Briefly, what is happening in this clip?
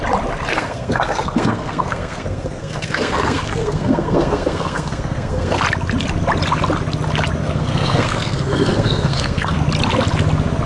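Kayak paddle blades dipping and splashing with each stroke, with water dripping.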